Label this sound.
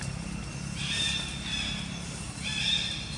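animal calls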